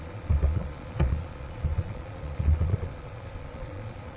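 Typing on a computer keyboard: a handful of soft, dull keystroke thumps and one sharper click about a second in, over a steady low hum.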